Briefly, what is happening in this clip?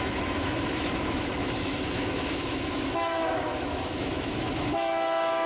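Freight train of tank cars led by BNSF diesel locomotives approaching, engines and wheels rumbling.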